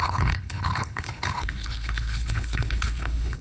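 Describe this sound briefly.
A thin metal rod stirring in a small glass beaker of hot, melted amber liquid, scraping and clicking against the glass over a steady hiss.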